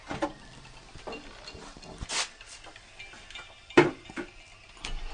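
A few separate short clicks and knocks over a faint low background, the loudest about two-thirds of the way in.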